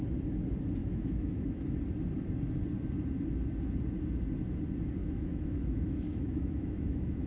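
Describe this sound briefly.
Steady low rumble of an airliner's engines and the air rushing past, heard inside the passenger cabin while the plane descends, with a faint high whine over it.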